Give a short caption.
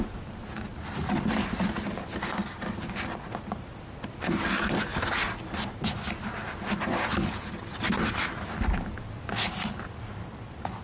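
Paper pages of a printed art book being turned and handled by hand.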